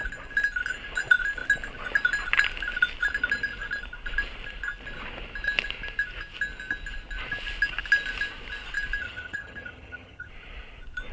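Small bell on a hunting dog's collar jingling irregularly as the dog searches through the undergrowth, with a few sharp snaps among it.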